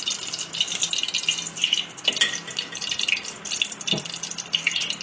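Dalda (hydrogenated vegetable ghee) heating in an aluminium pot, with steady fine crackling and sizzling. Two light knocks, about two seconds in and again near four seconds, as a ladle touches the pot.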